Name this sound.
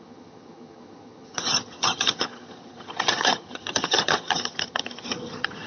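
parchment paper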